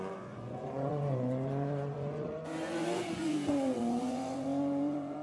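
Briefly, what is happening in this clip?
Slalom cars driven hard through a cone course, one after another: engines repeatedly revving up and dropping back between the cone gates.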